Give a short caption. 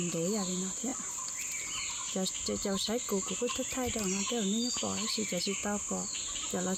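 Steady high-pitched drone of forest insects, with a woman's voice talking in short stretches over it.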